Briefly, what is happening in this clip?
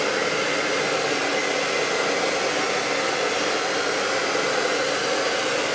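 Handheld hair dryer blowing hair dry: a steady rush of air with a faint constant whine, unbroken throughout.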